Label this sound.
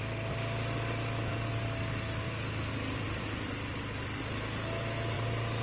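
motorbike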